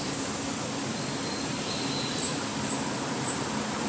Wiesbaden, Dotzheimer Str. - 2. HH
Wiesbaden, Germany